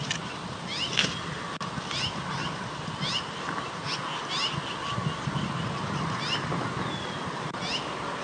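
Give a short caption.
Bald eagle eaglets peeping as the adults feed them.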